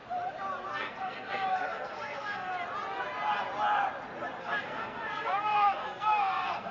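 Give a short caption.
Track-side spectators shouting and cheering runners on. Many raised voices overlap in short, high-pitched yells.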